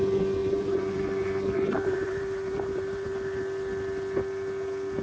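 Outboard motor driving a small passenger boat at speed, running at one steady pitch, with a few light clicks.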